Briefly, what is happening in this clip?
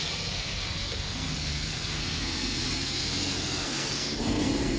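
Lorry diesel engines running as heavy trucks drive past, their low engine note rising and falling, with a broad rush of tyre and air noise over it.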